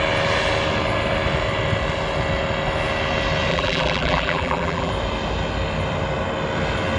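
Paramotor engine and propeller running in flight, a steady drone that holds one pitch throughout.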